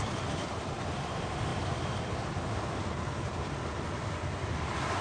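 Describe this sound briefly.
Pegaso 1183 truck's 260 hp diesel engine running steadily, heard from inside the cab while the Fuller manual gearbox is worked.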